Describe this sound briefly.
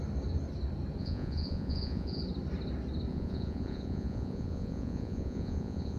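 Night insects chirping in rapid, even pulses, two or three at different high pitches.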